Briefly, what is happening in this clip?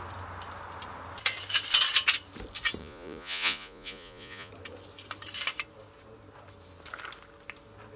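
Light clicks and taps of aluminium staging sections and bolts being handled and fitted together.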